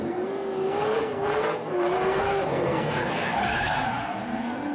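Holden VE Commodore's tyres squealing as the car slides sideways under wheelspin, the squeal wavering up and down in pitch and loudest through the middle.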